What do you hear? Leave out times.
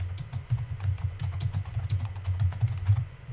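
Typing on a computer keyboard.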